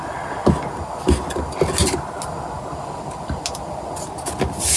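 Small scissors snipping card: a few faint, sharp clicks spaced about a second apart, then a soft brushing rustle near the end.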